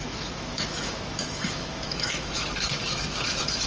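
Scattered light clicks and clinks of utensils and dishes being handled at a table, irregular, with a few sharper taps spread through.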